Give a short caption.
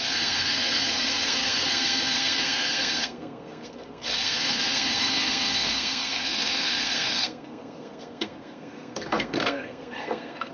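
Handheld high-speed rotary tool drilling into a concrete statue's leg with a 1/8-inch concrete drill bit: a steady high-pitched whine.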